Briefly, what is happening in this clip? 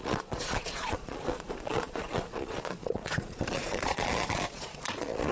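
Crunching and chewing a large chunk of frosty, layered coloured ice, a dense run of crackling crunches close to the microphone.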